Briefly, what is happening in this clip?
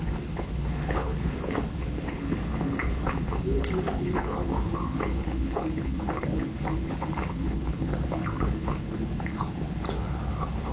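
A person chewing and biting food close to the microphone, with many small irregular mouth clicks.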